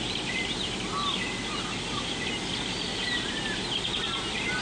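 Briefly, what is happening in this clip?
Many small birds chirping, with short high calls scattered throughout.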